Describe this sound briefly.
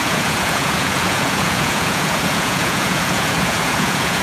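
A small forest stream rushing over rocks, a steady, even rush of water.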